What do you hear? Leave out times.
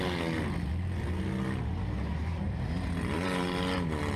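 A demolition derby car's engine, heard from the car's own in-car camera, revving hard and easing off over and over.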